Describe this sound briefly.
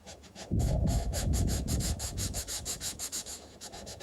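Felt-tip marker scratching back and forth across paper in bursts of quick strokes. Several dull low bumps come in between.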